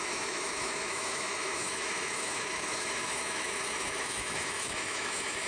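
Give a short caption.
Multiplaz steam-plasma torch, running on a water-ethanol mixture, hissing as it welds a steel exhaust pipe.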